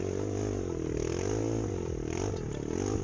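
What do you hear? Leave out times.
Kawasaki KLX trail bike's single-cylinder four-stroke engine, revving up and dropping back over and over while ridden off-road, with clattering and scraping knocks throughout.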